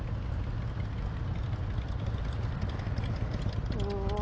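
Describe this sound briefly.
Motorcycle engines idling in a queue of bikes, a steady low rumble.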